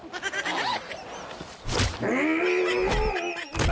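A man's drawn-out groaning cry, falling and then rising in pitch, broken by a few dull thuds.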